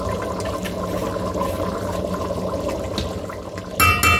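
Rice and mutton stock bubbling steadily at the boil in an aluminium pot. Near the end a metal slotted spoon scrapes and clanks against the pot several times, ringing briefly.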